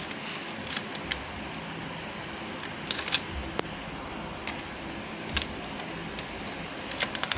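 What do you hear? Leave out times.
A cat's paw reaching under a door and swiping at the plastic sheet over the gap, making irregular clicks, taps and crinkles. A steady low hum runs underneath.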